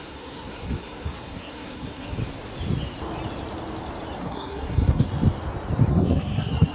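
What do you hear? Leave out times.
Insects trilling in prairie grass.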